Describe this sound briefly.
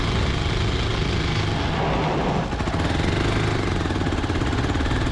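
Hero Xpulse 200 4V Pro motorcycle's single-cylinder engine running steadily as the bike rides over a field.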